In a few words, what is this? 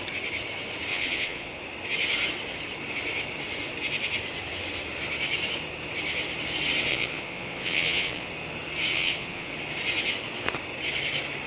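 insects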